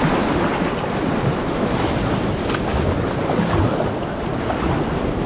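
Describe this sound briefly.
Foaming sea water rushing and splashing around the bow of a sea kayak, with wind buffeting the microphone; a steady noise throughout.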